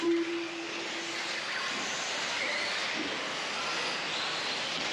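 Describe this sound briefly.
Electric off-road RC cars racing on a dirt track: a steady hiss of motor whine and tyre noise.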